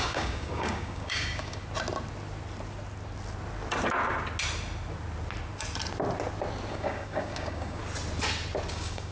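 Irregular clicks and light metallic clinks of small parts and tools being handled at an outboard's gearcase as its oil plugs are fitted after filling with gear oil, one clink with a short ring. A steady low hum runs underneath.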